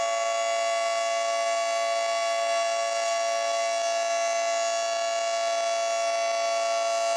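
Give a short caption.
Federal Signal 2T22 dual-tone rotating outdoor warning siren sounding a loud, steady chord that holds its pitch throughout.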